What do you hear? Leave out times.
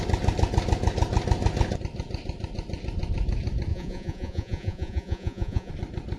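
An engine running steadily with a fast, even pulse.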